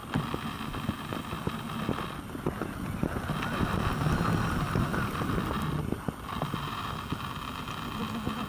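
Arabian horse's hooves thudding on sand arena footing in an uneven run of soft hoofbeats, loudest about halfway through as the horse passes close, over wind rumbling on the microphone.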